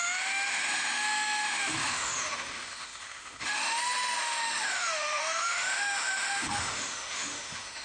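Electric drill boring into a metal bumper mounting bracket on an ATV: a high motor whine whose pitch sags as the bit bites, winding down partway through. It starts again for a second run that dips and recovers, with a sharp click, then winds down near the end.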